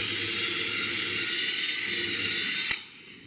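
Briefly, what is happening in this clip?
Cordless drill boring into a wooden board: a few short trigger blips.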